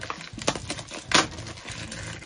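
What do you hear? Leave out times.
Small cardboard toy box and its packaging being handled and opened by hand: a handful of sharp crackles and snaps at irregular spacing.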